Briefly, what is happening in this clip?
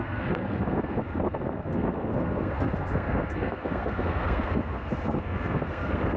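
Jet2 Boeing 757's Rolls-Royce RB211 engines at takeoff power during the takeoff roll: loud, steady jet noise with a rough, crackling edge.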